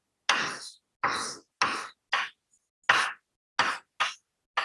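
Chalk writing on a chalkboard: a run of about eight short, separate strokes of chalk scraping over the board.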